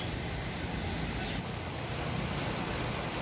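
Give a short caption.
Traffic on a flooded road: a steady rush of water and vehicles running through it, with vehicle horns tooting briefly several times.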